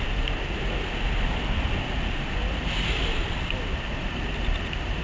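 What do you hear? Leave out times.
Steam tank locomotive running slowly in over station pointwork.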